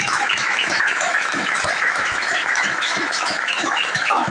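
Small group of people applauding: steady hand clapping.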